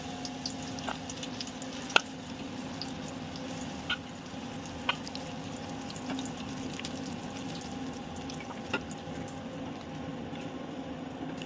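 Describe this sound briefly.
Battered onion rings deep-frying in hot oil in an aluminium wok.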